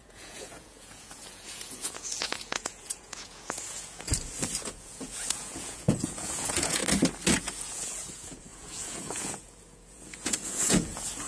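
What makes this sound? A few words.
keys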